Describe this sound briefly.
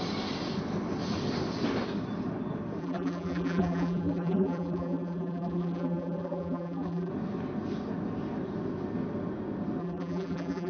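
Tram running with a steady rolling rumble.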